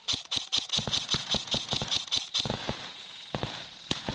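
Airsoft guns firing in rapid strings of sharp cracks, about six a second, with a brief lull about three seconds in and one sharper, louder crack just after four seconds.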